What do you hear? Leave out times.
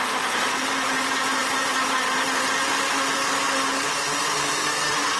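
Countertop blender running steadily, crushing ice with banana, papaya and powdered milk into a thick shake.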